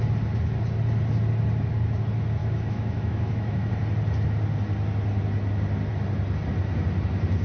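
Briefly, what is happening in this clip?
Scania K320 bus's five-cylinder diesel engine running steadily, heard inside the passenger cabin as a loud low drone.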